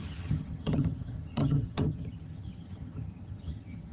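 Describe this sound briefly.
Scattered knocks and thumps of gear against a plastic fishing kayak as the angler reels and shifts in the seat.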